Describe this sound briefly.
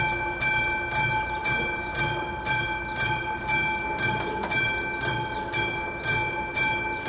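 Level crossing warning bell on AŽD 71 signals ringing in rapid, even strokes.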